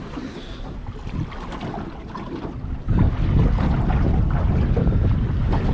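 Wind buffeting the microphone over water lapping against a small aluminium boat in choppy water. The wind gusts markedly louder about three seconds in.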